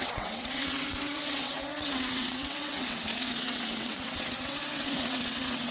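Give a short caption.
Parkside PRT 550 A3 550-watt electric grass trimmer running, its nylon line swishing through weeds and grass.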